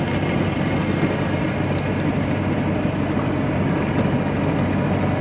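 Small river boat's engine running steadily at constant speed, an even hum with no change in pitch.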